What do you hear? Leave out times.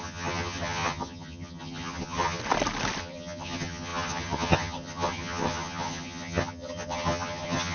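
Sand-cement block soaked in a tub of water and crumbled by hand: gritty, crunching breaks and crackles mixed with water sloshing and splashing. The sounds come in irregular bursts with short pauses between them.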